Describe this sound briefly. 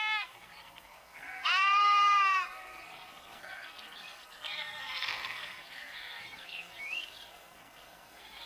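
Sheep bleating.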